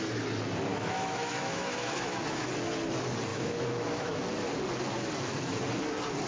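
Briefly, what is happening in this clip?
A pack of B-Mod dirt-track race cars running at racing speed, several V8 engines overlapping and rising and falling in pitch as they rev through the turns and pass by.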